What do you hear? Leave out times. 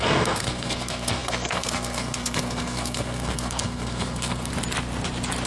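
Horse's hoofbeats on a dirt arena, a run of irregular sharp clicks, over a steady low hum.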